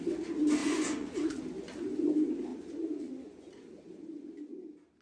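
Domestic fancy pigeons cooing continuously, a low rolling coo that swells and dips, the display coo of a male circling in the cage. A brief rustle about half a second in, and the cooing fades out near the end.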